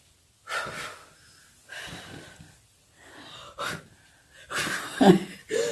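A person breathing audibly, several breaths in a row, from someone who is sick. A short voiced sound comes near the end.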